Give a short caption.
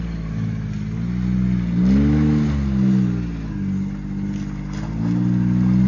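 John Deere Gator XUV utility vehicle's engine revving up and falling back again and again as it pulls through boggy ground.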